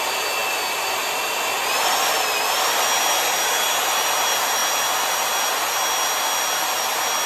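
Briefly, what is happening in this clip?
Kwik-Way portable valve seat cutter running steadily under power, a motor whine over a hiss, as it cuts the seat pocket in a Ford Model A engine block for an exhaust valve seat.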